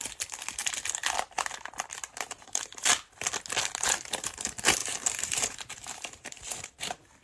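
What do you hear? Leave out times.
Plastic wrapper of a Panini Mosaic football cello pack crinkling and crackling as it is torn open and crumpled in the hands.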